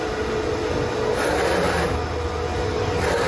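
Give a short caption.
CNC electric servo turret punch press: its drives hum with a steady whine.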